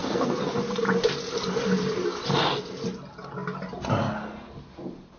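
Tap water running into a sink as someone washes their face. The water is shut off abruptly about three seconds in, leaving quieter, scattered rustling sounds.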